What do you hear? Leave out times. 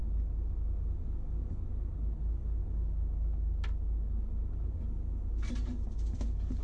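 Boat engine running steadily at idle, a constant low rumble with a few sharp clicks over it.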